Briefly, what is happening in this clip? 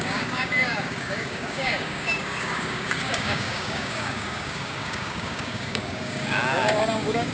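Busy market ambience.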